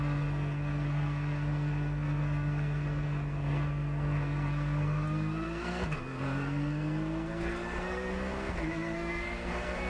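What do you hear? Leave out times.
Porsche 997.1 GT3 Cup race car's flat-six engine heard from inside the cockpit.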